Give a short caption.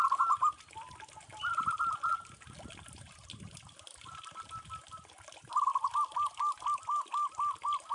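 Zebra doves (perkutut) cooing.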